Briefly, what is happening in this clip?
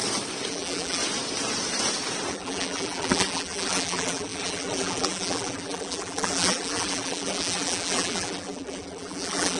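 Clear plastic wrap and foam sheeting rustling and crinkling as they are handled and wrapped around a bundle.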